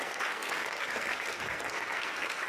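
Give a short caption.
Audience applauding after an aerial straps routine.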